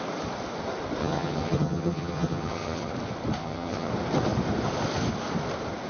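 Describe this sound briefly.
Rough sea surging and breaking, with strong wind buffeting the microphone in irregular low gusts.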